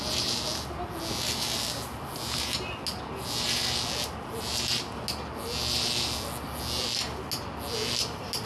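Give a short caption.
Night insects chirping in a steady, pulsing chorus.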